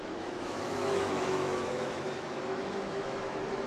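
A field of Sportsman stock cars racing around an asphalt short-track oval. Their engines blend into one steady drone that grows a little louder about a second in.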